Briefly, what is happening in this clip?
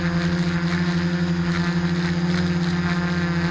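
Quadcopter's electric motors and propellers buzzing steadily, heard close up from the onboard camera, the pitch wavering slightly as it flies.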